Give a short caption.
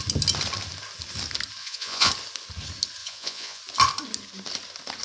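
Plastic action figures and small toy parts being handled and knocked against a tabletop, giving irregular clacks and clicks.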